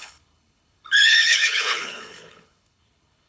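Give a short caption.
Horses neighing.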